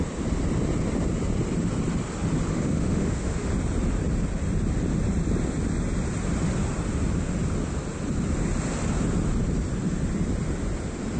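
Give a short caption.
Sea surf: small choppy waves breaking and washing onto a sandy beach in a steady wash, with wind buffeting the microphone.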